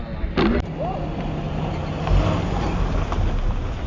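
Suzuki Vitara 4x4's engine running at low revs as it crawls over a steep dirt bank. The engine gets a little louder just past the middle.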